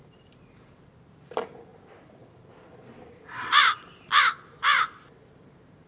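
A cat meowing three times in quick succession, each call short with a pitch that rises and falls, after a single sharp click about one and a half seconds in.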